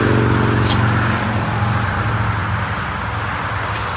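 A low, steady motor hum made of several pitched tones, easing off a little after about two and a half seconds. Faint brief splashes come through about once a second as a dog paddles through pool water.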